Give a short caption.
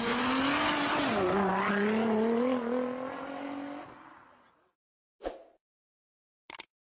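Performance car engine revving with sharp exhaust pops.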